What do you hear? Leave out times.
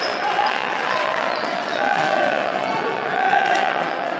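Dodgeballs thrown and bouncing, with many sharp smacks on the gym floor and walls, echoing in a large hall. Indistinct shouting from players and onlookers runs underneath.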